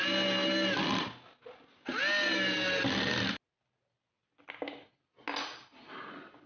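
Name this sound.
cordless drill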